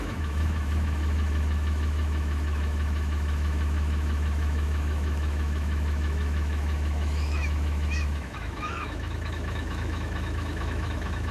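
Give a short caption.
Inboard engine of a wooden river ferry boat running steadily with a deep drone.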